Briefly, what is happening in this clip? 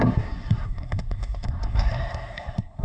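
Handling noise close to the camera.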